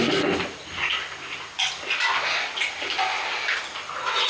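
A few faint, scattered clicks and light knocks against a quiet background.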